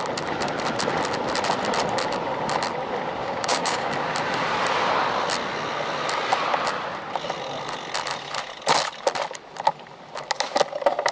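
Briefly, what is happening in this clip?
Wind and tyre noise from a road bike rolling along a paved road, picked up by a bike-mounted action camera, with frequent rattling clicks from the bike.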